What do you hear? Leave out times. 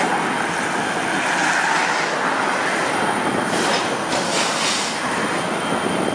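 Freight cars rolling through a rail yard: steel wheels squeal in a long, high, steady tone over the rumble of wheels on rail.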